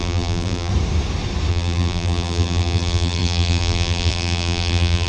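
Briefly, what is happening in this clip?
Freight train cars rolling past with a steady rumble of wheels on rail.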